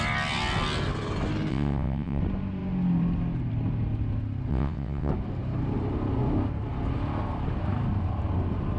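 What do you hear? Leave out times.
Honda Pioneer 500 side-by-side's single-cylinder engine running as it drives on a gravel trail, with tyre and gravel noise.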